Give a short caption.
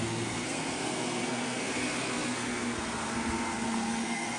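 Shark upright vacuum cleaner running on carpet: a steady motor whine and hiss of suction.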